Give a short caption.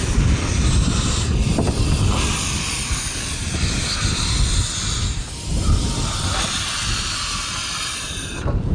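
Replica of Förstlingen, Sweden's first steam locomotive, running slowly on the track.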